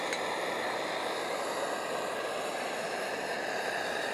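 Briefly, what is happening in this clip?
MSR Dragonfly liquid-fuel camp stove burning at full flame under a pot of boiling water: a loud, steady blaring hiss.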